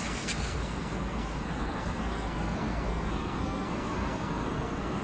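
Steady outdoor background noise, a low rumble with hiss, that cuts out briefly near the end.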